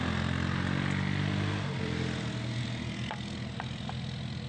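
A small engine runs steadily in the background, its pitch shifting slightly about two seconds in. Near the end come three light clicks as hands work the plastic cap on a metal can of xylene.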